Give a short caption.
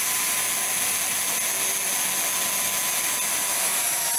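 Drill press running.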